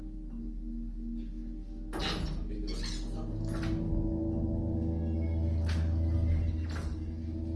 cologne, deutz mülheimer str, gebäude, visual sound festival, michael vorfeld - koeln, deutz mülheimer str, gebäude 9, visual sound festival, die schrauber
soundmap nrw: social ambiences/ listen to the people - in & outdoor nearfield recordings